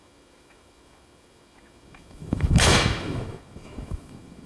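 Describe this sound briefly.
A Mizuno MP-20 HMB 4-iron struck against a golf ball.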